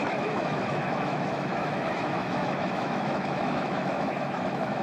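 Racing powerboat's engine running steadily, an even rumble with no change in pace.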